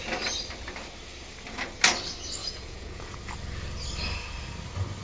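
A vehicle engine running low and steady, with a single sharp metallic clank about one and a half seconds in and a few light rattles.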